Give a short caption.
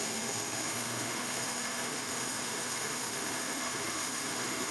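Electric mixer grinder running at full speed, grinding sun-dried red chillies with a few fenugreek seeds in its jar: a loud, steady whirring that does not let up.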